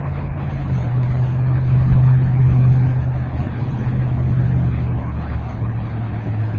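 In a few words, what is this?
car engine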